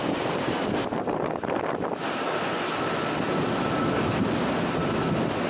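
Hurricane-force wind and heavy driving rain, a steady dense rushing with wind buffeting the microphone. About a second in there is a short stretch of harder, lower gusting.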